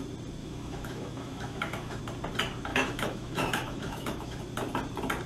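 Metal measuring spoons clicking lightly against small plastic cups as liquid is spooned from one cup into the next. The clicks come in an irregular scatter, starting about one and a half seconds in.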